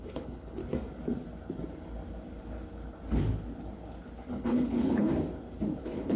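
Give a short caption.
Scattered knocks and clunks of kitchen things being handled, a plastic food container among them.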